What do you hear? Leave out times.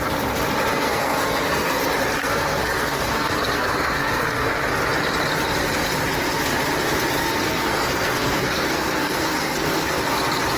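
Two spirit-fired Falk live-steam tinplate locomotives running double-headed with a freight train, a steady hissing, clattering run of the engines and their wheels on the tinplate track.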